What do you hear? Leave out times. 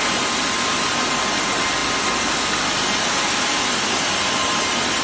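Rotary bottle labeling machine running at high speed, labeling mineral water bottles: a steady mechanical din with a constant high hum through it.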